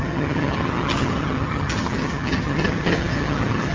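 Steady low rumble of street traffic, with a car passing close by near the end.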